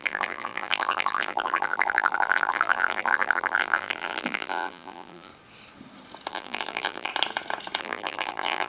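Blowing through a drinking straw into a bowl of tempera paint mixed with soapy bubble solution: rapid bubbling and gurgling, in two long blows with a break of about a second halfway through.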